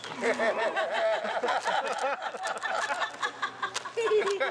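Several people laughing and calling out over one another, with a few sharp clicks mixed in.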